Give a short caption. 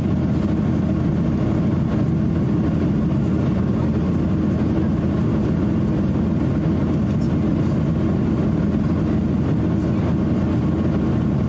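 Steady low roar of a Boeing 737-800 in flight, heard inside the cabin: CFM56 turbofan engines and rushing airflow.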